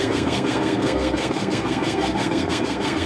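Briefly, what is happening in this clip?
Flat hand file scraping across the edge of a metal plate held in a bench vise, in steady repeated push strokes.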